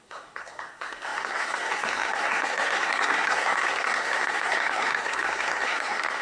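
Audience applauding: the clapping begins about half a second in, swells within a couple of seconds and then holds steady.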